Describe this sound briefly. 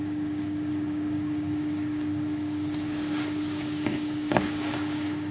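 A steady hum at one unchanging low pitch, over a light hiss.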